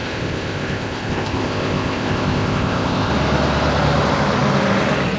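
Pickup truck with a slide-in camper driving past: steady engine running with tyre noise, growing gradually louder as it approaches, cutting off near the end.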